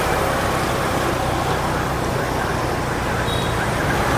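Steady city street traffic noise: a continuous low hum of passing vehicles with no single event standing out.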